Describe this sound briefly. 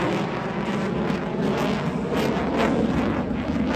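Jet noise of an F-35A Lightning II's single F135 engine as the fighter pulls a hard manoeuvre.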